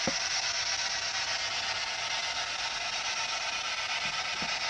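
Steady radio static hiss from a ghost box scanning radio frequencies for spirit voices, with two faint brief blips, one just after the start and one near the end.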